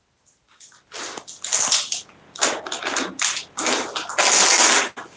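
Handling noise from a smartphone being picked up and turned: fingers rubbing and scraping close to its microphone, in irregular crackling bursts that start about half a second in.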